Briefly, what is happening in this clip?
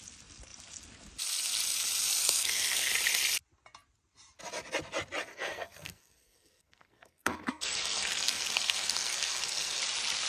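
Flour-dredged whiting frying in hot oil in a shallow black steel pan: a loud sizzle that starts and stops in several stretches.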